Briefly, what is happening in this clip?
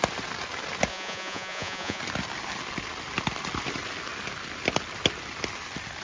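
Rain falling on a tent.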